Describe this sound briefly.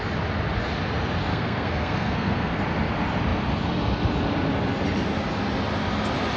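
Airbus A320neo's CFM LEAP-1A turbofans running at taxi power as the jet rolls along the taxiway after landing: a steady rushing rumble.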